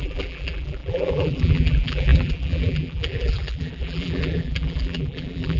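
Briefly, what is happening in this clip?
Chumba VF2 mountain bike ridden fast down a dirt singletrack.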